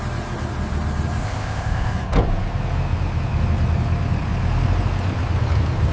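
Pickup truck engine running with a steady low rumble that builds slightly as the truck pulls past. A short thump is heard about two and a half seconds in.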